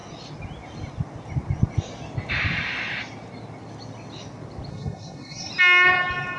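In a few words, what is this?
train horn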